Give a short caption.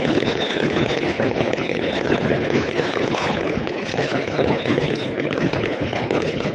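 Many fireworks and firecrackers going off across a neighbourhood at once, a continuous dense crackling and popping with no break.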